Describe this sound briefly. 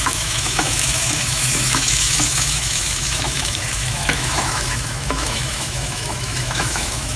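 Raw chicken pieces sizzling in hot oil and curry paste fried until its oil has separated, with a wooden spatula scraping through them and now and then knocking against the pan as they are stirred.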